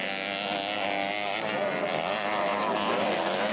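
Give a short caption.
Several modified underbone racing motorcycles revving hard at once, their engine pitch climbing and dropping again and again as they accelerate, shift and brake.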